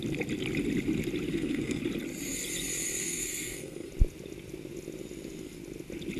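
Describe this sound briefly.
Scuba diver's breathing heard underwater through a GoPro housing.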